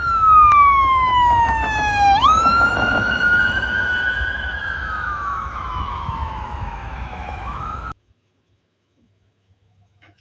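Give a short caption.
Police car siren wailing in slow sweeps.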